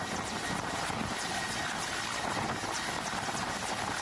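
Indian Air Force Mi-17 helicopter hovering low overhead: a loud, steady rush of rotor and engine noise.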